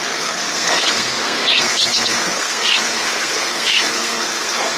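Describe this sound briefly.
Steady rush of a small waterfall pouring into a pond, with budgerigars giving short, sharp chirps scattered through it, several in quick succession now and then.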